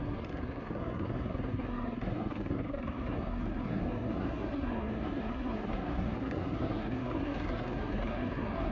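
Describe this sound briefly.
Bell Boeing CV-22B Osprey tiltrotor in flight with its nacelles tilted up, its two Rolls-Royce AE1107C turboshafts and proprotors giving a loud, steady drone with a held whine.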